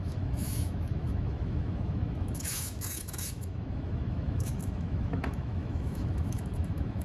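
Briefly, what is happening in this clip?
Masking tape being pulled off the roll in short, noisy rips.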